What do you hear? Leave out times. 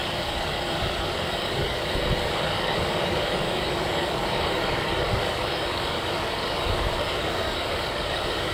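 Airbus A319 airliner's twin jet engines running at takeoff thrust, a steady rushing noise, as it begins its takeoff roll. Low thumps of wind hit the microphone now and then.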